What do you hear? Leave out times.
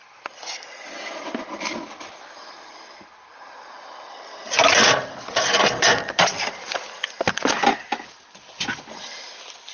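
Irregular scrapes, rubs and knocks of hands and tools working on an air handler's sheet-metal cabinet and drain pan.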